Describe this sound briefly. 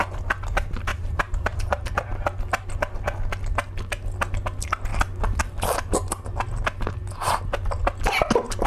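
Close-miked wet chewing and slurping of spicy enoki mushrooms eaten from chopsticks.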